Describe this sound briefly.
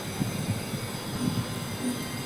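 Steady machine-like background noise with thin high whining tones, under irregular low rumbles.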